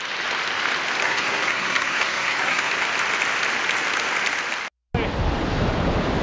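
Rushing whitewater: a dense, steady hiss of churning river water that fades in and cuts off abruptly about four and a half seconds in. After a brief silence it returns as a deeper rumbling rush.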